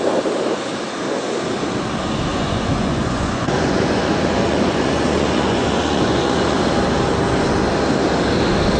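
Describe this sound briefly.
Steady rushing noise of jet aircraft at an airfield, with no distinct events.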